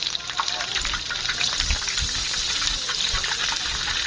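Battered shrimp deep-frying in a wide pan of hot oil: a steady bubbling crackle with many small pops. A few low thumps come about two seconds in and near the end.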